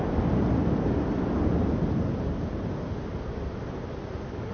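Thunderstorm ambience: a low, steady rushing noise with no distinct strikes, swelling a little in the first two seconds and then easing.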